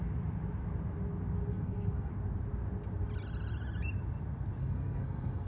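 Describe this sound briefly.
Parking-lot traffic: a steady low engine and tyre rumble as a car drives slowly past.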